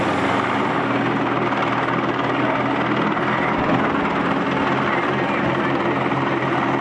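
Steady motor drone of the race vehicles around a group of cyclists, with an even hiss over it from tyres on a wet road.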